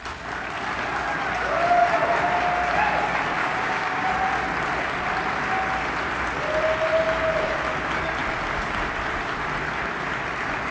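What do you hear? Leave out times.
Large audience applauding.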